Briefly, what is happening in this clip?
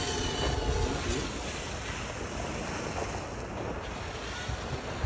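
Motorboat engine running steadily, with wind and water noise.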